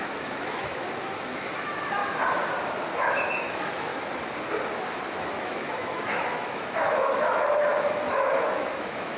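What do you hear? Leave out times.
A dog barking and yipping in short, scattered outbursts while it runs, over steady background noise.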